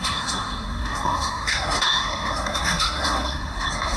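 Gym background noise: a steady din with scattered knocks and clatter, the loudest a sharp knock about two seconds in.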